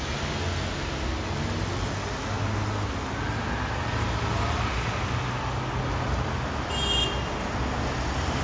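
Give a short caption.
City street traffic: cars driving past with a steady low engine and tyre rumble.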